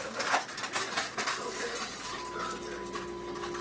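Light clicks and knocks of kitchenware being handled at the counter, then a steady electrical hum with a faint whine starts about two seconds in and carries on.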